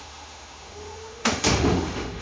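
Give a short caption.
Hankyu commuter train coming to a stop with a low rumble and a faint whine falling in pitch.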